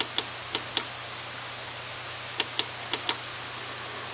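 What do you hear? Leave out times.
TourBox Neo editing controller's plastic buttons being pressed.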